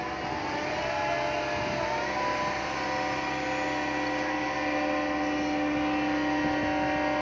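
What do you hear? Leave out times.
Menzi Muck walking excavator running, its diesel engine and hydraulics giving a steady whine.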